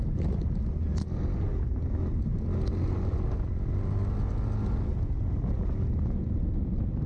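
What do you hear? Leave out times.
Air-cooled single-cylinder motorcycle engine running under load on a dirt trail, revs rising and falling as the throttle is worked, with a few sharp knocks from the bike over rough ground.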